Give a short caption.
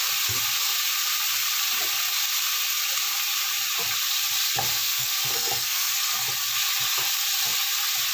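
Cucumber and baby corn sizzling steadily in a hot nonstick frying pan with a splash of water and sauce just added.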